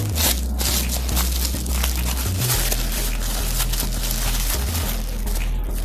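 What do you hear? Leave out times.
Thin black plastic bag crinkling and rustling continuously as it is handled and unwrapped by hand.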